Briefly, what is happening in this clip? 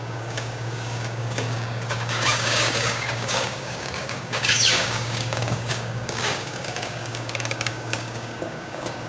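Packaging being handled during an unboxing: scattered rustles and knocks over a steady low hum.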